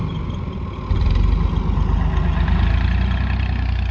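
Diesel farm tractor engine running steadily, growing louder about a second in.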